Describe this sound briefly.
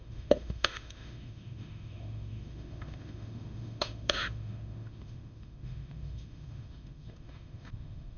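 Metal serving spoon clinking against an aluminium pot as cooked rice is scooped out and served onto banana leaves.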